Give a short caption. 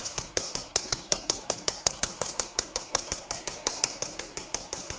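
Fists striking a hanging heavy punching bag in rapid Wing Chun chain punches.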